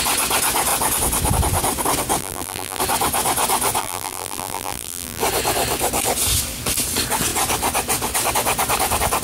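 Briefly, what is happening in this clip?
Mechanical pencil lead scribbling rapidly back and forth across lined notebook paper on a binder, a steady scratchy rasp of quick shading strokes.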